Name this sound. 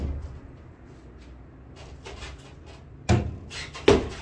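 cricket bat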